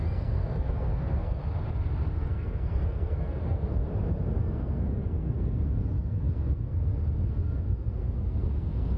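Boeing 737-800's CFM56-7B jet engines at climb power, a loud steady low rumble from the airliner climbing away after takeoff.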